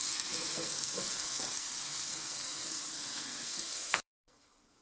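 Chopped leek and onion sizzling in hot oil in a frying pan while being stirred with a spatula. The sizzle cuts off abruptly about three-quarters of the way through, leaving only quiet room tone.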